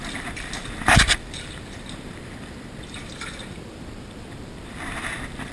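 Two sharp knocks a fraction of a second apart, much the loudest sound here, over faint dripping water in a concrete culvert.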